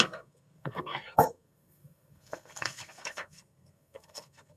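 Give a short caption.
Paper being handled.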